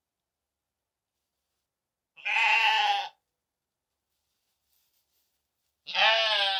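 Two sheep bleats, each about a second long and about three and a half seconds apart; the second one quavers.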